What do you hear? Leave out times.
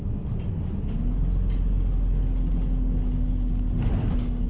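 Optare Solo SR single-deck bus heard from inside the saloon, with the engine and drivetrain droning steadily under way over road noise and a few sharp rattles or knocks from the body.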